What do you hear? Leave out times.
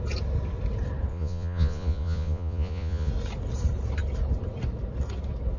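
A person chewing a mouthful of soto, noodles and bean sprouts, close to the microphone, with small wet clicks and crunches. A steady low hum runs underneath.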